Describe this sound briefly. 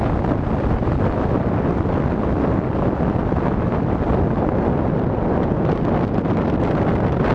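Heavy wind noise buffeting the onboard camera's microphone over the running of a Yamaha XT600 2KF's air-cooled single-cylinder four-stroke engine while the bike rides along.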